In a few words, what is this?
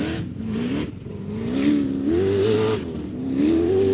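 sand car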